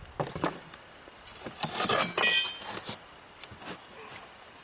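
Tools and lumber being handled on a plywood work surface. A cordless circular saw is set down with a couple of knocks about half a second in, then about two seconds in a metal tool lands with a louder clink and a brief ring, followed by a few light taps.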